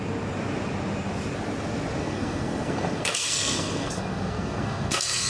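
Two sharp air rifle shots, one about three seconds in and another about two seconds later, over a steady background noise.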